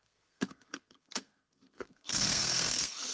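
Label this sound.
impact wrench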